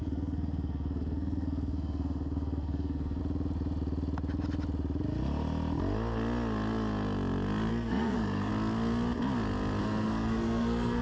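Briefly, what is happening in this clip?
Yamaha Raptor 700R quad's single-cylinder four-stroke engine through a full CT Racing exhaust, under way: running steadily.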